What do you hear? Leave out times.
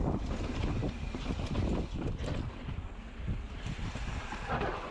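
Mountain bike ridden fast down a rocky dirt trail: a continuous rumble of tyres over dirt and rock and the rattle of the bike, broken by many sharp knocks as it hits rocks and roots.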